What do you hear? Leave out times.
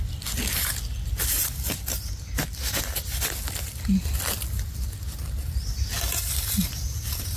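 Dry leaves and twigs rustling and crackling, with scattered sharp snaps, as someone moves or digs through forest leaf litter, over a steady low rumble.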